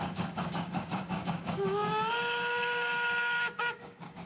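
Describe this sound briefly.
Steam locomotive hauling a heavy freight train, its exhaust chuffing in a rapid, steady rhythm.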